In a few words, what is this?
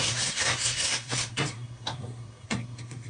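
paintbrush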